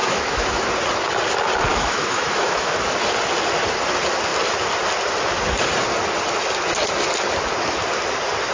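Steady rushing of a nearby stream, with a plastic bag of dry dog food rustling and kibble poured into a small bowl: a short cluster of rustles about one and a half seconds in and a few light clicks near the end.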